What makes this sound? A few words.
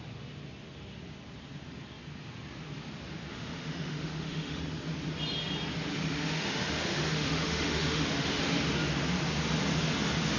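traffic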